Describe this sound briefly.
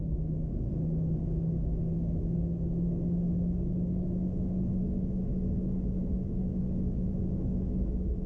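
Cabin noise over the wing of a Boeing 737-700 taxiing, its CFM56-7B turbofans running with a steady low rumble.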